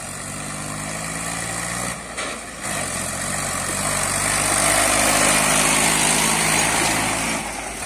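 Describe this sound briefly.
Diesel farm tractor engines running as the tractors drive along.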